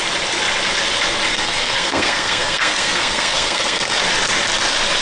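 Pork shoulder searing fat side down in a hot pan, a steady crackling sizzle. Two sharp knocks cut through it, one midway and one near the end.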